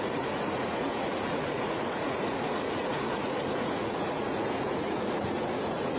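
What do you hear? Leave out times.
Waterfall.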